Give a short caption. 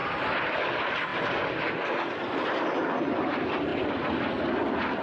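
Red Arrows BAE Hawk T1 jets' turbofan engines making a steady rushing jet noise as the aircraft fly past in a display.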